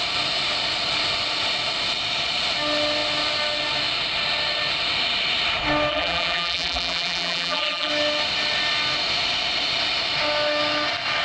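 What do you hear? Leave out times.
CNC router spindle running at high speed while its bit carves a relief pattern into a wooden board, giving a steady high-pitched whine and hiss of cutting. A lower tone comes and goes in short stretches several times.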